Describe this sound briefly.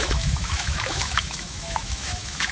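Hands groping and splashing in shallow muddy water among rice plants: a scatter of short, irregular splashes and squelches over a low rumble.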